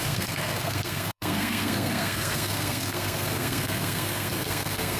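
Besan-battered chicken pakoras frying in hot oil in a karahi: a steady sizzle with scattered small pops and crackles. It breaks off for an instant a little over a second in.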